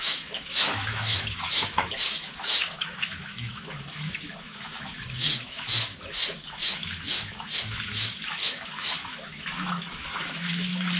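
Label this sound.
scraping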